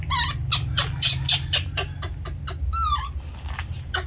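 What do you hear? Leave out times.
Animal calls.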